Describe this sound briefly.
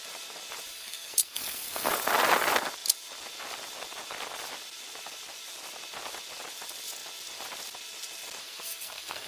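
Hand sanding and rubbing on a wooden gage-block case.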